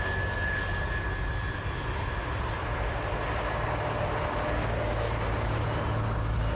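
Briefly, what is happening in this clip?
Steady low rumble with a broad hiss over it, loud all the way through, like outdoor wind or distant engine noise.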